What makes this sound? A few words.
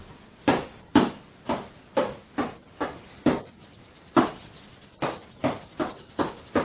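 basketball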